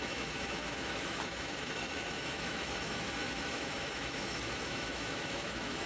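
Steady cabin noise inside a parked Boeing 737 MAX 8: ventilation air hissing over a low rumble, with a thin high whine.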